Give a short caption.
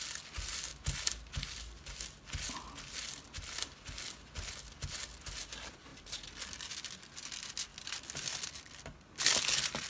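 Thin decorative foil sheet crinkling and crackling as it is pressed onto and pulled off tacky die-cut pieces.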